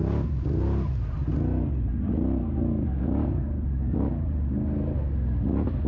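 ATV engine revving up and down again and again over a steady low drone.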